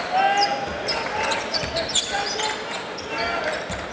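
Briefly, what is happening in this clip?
Basketball court sound during play: a ball being dribbled on the hardwood floor and short high squeaks of shoes, over the steady murmur and calls of an arena crowd.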